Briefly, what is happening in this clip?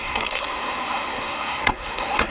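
Hand chisel being struck into a wooden log to cut a joint.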